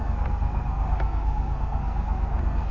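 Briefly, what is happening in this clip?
Steady low hum and rumble, with a thin steady tone above it and a few faint computer mouse clicks.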